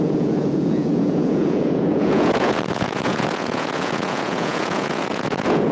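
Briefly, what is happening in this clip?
Scheibe Motorfalke motor glider's piston engine droning steadily in flight, heard from inside the cockpit.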